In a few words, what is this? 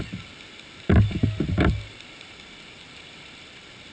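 underwater knocking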